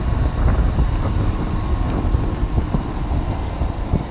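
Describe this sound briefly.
Wind buffeting the microphone of a handlebar-mounted camera on a moving road bike: a steady, dense low rumble of rushing air.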